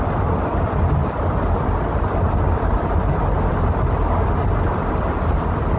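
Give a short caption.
Steady road and engine noise heard inside a car's cabin while driving through a road tunnel, a constant rushing hiss over a low hum.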